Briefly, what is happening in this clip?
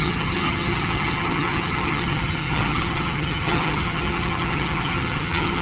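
Hindustan 60 tractor's diesel engine running steadily with a baler hitched behind it, with a few short knocks now and then.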